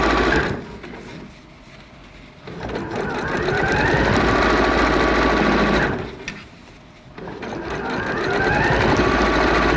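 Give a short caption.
Domestic sewing machine stitching in three short runs.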